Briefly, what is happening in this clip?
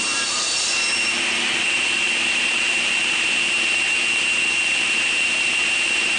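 Table saw running steadily at speed with a high, even whine, its blade crosscutting strips of hardwood on a sled.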